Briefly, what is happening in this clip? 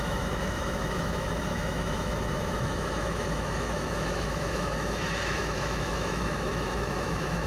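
Gas torch flame burning with a steady hiss as it is held against a pomegranate's skin.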